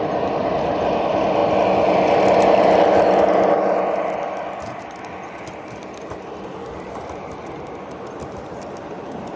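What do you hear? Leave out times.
Model train running on a layout.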